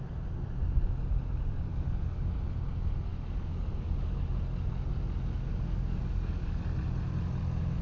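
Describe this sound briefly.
Street traffic.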